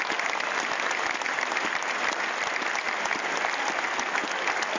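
Stadium crowd applauding steadily, a dense sustained patter of many hands clapping.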